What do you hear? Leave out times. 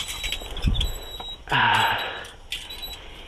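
Charcoal fire crackling under a spit-roasting lechon belly, a steady noisy hiss with scattered small clicks.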